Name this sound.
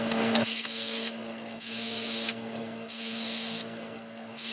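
compressed air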